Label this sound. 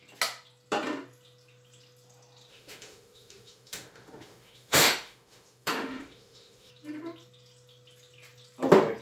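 handling noise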